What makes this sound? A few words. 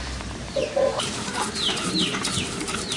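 chicken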